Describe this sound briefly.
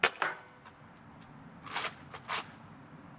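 Nerf Rival Apollo foam-ball blaster working.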